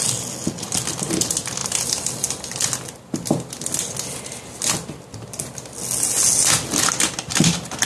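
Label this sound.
plastic wrap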